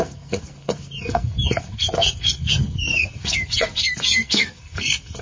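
Knife chopping steadily on a cutting board, about three strokes a second. A bird chirps rapidly in high notes that fall in pitch, from about one and a half seconds in to near the end.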